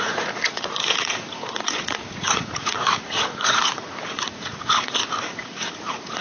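Raw celery stalks being bitten and chewed: a run of irregular crisp crunches.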